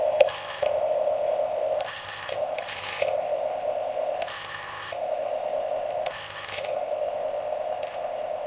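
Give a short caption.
Huina remote-control toy excavator's small electric motors whining as it works its boom and bucket.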